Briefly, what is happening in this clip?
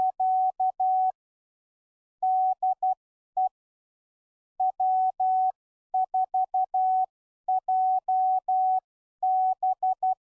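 Morse code sent as a single clean pitched beep, keyed in short and long elements grouped into characters with pauses between them.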